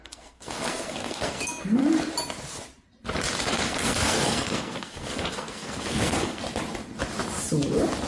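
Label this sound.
paper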